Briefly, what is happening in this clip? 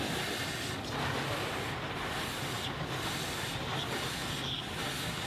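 c. 1910 Marion-Osgood Model 73 steam shovel working its steam engines: a steady, loud hiss of steam as the dipper is hoisted out of the dirt pile.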